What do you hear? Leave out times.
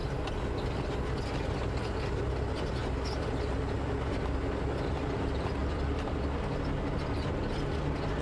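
Semi truck's diesel engine running steadily under way, heard from inside the cab along with road noise.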